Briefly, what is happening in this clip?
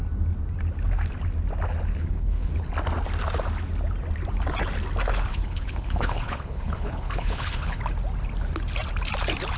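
Irregular splashing and sloshing of water as a hooked rainbow trout thrashes at the surface near the boat, over a steady low rumble.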